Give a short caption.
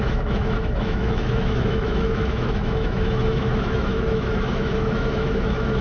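Shay geared steam locomotive SL-31 running along the track, heard close to its truck: the bevel gears and wheels turn with a steady mechanical clatter and rumble.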